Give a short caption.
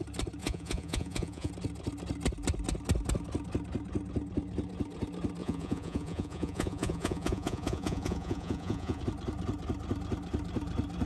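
Single-cylinder stationary diesel water-pump engine running shortly after starting.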